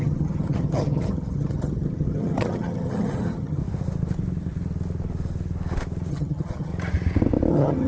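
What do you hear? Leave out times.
Dirt bike engine running at low speed as the bike is ridden slowly along a wooded trail.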